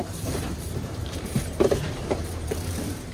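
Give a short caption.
Detachable gondola cabins rolling through the lift terminal: a steady low machine hum with irregular clacks and knocks as the cabins move along the station's rails and rollers.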